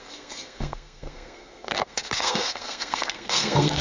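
A few sharp clicks and knocks about halfway through, then water starting to rush into a porcelain squat toilet pan as it is flushed, getting louder toward the end.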